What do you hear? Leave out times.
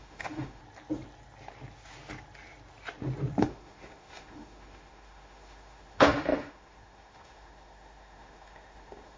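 Mushroom cream sauce heating in a frying pan, with scattered pops and drips of bubbling liquid.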